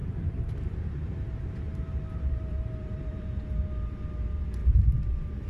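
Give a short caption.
Cabin noise of an Embraer E-190 jet taxiing on the ground: a steady low rumble from its twin turbofan engines and rolling gear, with faint engine tones slowly rising and falling.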